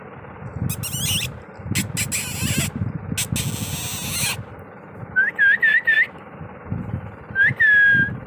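Kittens mewing: four short, high mews in quick succession about five seconds in, then one longer mew that dips in pitch. Before them come a few brief scratchy noises.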